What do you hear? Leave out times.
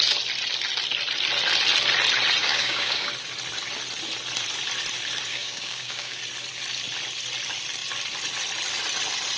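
Chicken pieces sizzling as they fry in hot oil in a pan.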